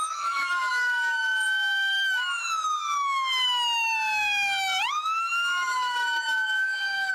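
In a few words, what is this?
siren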